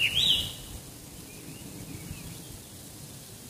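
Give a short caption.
Songbirds singing in woodland.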